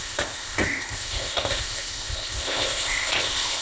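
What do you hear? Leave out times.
Chicken and potato pieces sizzling in a metal pot as they are fried in spices and stirred with a metal spoon.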